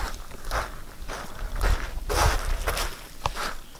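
Footsteps on gravelly dirt, a steady walking pace of about two steps a second, over a low rumble.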